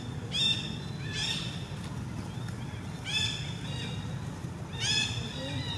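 Young long-tailed macaques squealing during a play fight: about five short, high-pitched squeals, one to two seconds apart.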